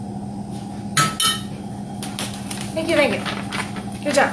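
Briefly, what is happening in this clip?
Metal spoons scraping and tapping against a glass measuring cup and glass baking dish as cooked butternut squash is scooped from its skin.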